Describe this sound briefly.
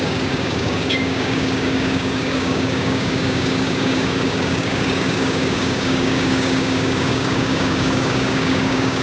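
International 1066 tractor's turbocharged six-cylinder diesel running steadily under load while hitched to the pulling sled.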